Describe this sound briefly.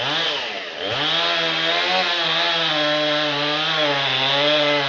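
Chainsaw idling.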